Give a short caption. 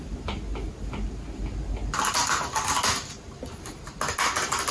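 Typing on a low-profile wireless keyboard: four short bursts of rapid key clicks, with near silence between them.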